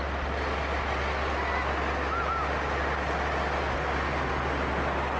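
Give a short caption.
Steady city street traffic as cars pass and a two-section low-floor tram rolls along the street.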